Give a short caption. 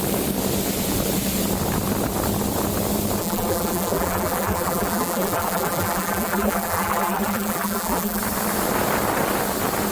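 Hexacopter's six brushless motors and propellers (DJI E310 propulsion) running with a steady hum over rushing wind and propeller wash, heard close up from the camera on board.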